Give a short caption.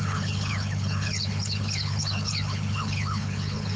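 Small birds chirping in quick runs of short high notes over a steady low hum.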